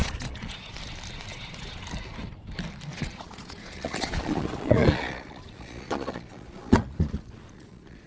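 A hooked fish splashing at the water's surface beside a kayak while it is reeled in, loudest about four to five seconds in. A couple of sharp knocks follow about seven seconds in, as the fish is brought aboard.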